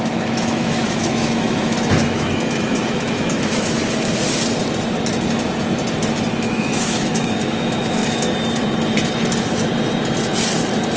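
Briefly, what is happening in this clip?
Steady mechanical hum with a low drone and a few faint higher tones, broken by a few light clicks and taps.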